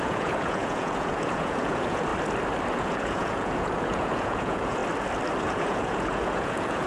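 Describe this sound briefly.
Mountain stream water rushing steadily.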